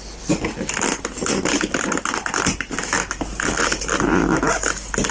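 Packaging from a chocolate advent calendar crinkling and rustling as it is handled, in quick irregular crackles that begin about half a second in and stop shortly before the end.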